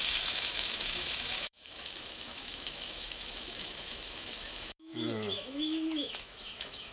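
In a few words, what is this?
frying food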